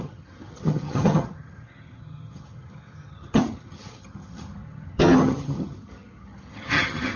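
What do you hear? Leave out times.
A cardboard shipping case being opened by hand, its flaps pulled apart with rustling and scraping, and sealed card boxes knocked and set down on the table in a string of irregular thumps.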